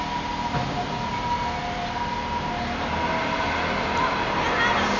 四維公園, 板橋區, New Taipei City - in the Park
In the Park, Children Playground, Sound from the construction site
Zoom H2n MS+ XY
Banqiao District, New Taipei City, Taiwan, 21 August 2015